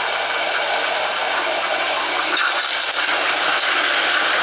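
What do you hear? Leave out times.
Oreillette dough frying in hot oil.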